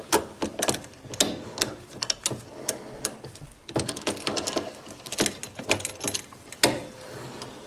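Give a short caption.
Metal roller chain of a clamp and locking pliers clinking and rattling in irregular clicks and taps as the two steel halves of a Citroën DS19 brake accumulator sphere are screwed tight.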